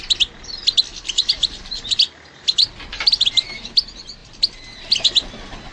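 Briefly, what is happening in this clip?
European goldfinch singing: a fast, continuous run of short, high twittering notes, broken by a few brief pauses.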